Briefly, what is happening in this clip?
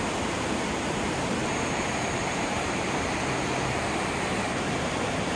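Mountain stream rushing over boulders and pouring in small waterfalls into rock pools: a steady, even rush of water.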